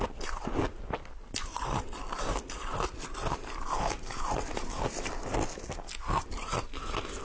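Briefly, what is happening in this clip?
Close-up crunching and chewing of packed shaved ice: a dense run of crisp crunches as lumps of it are bitten off and chewed.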